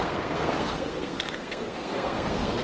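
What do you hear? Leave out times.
Sea water sloshing and waves washing around a person standing in the surf, with wind rumbling on the action camera's microphone.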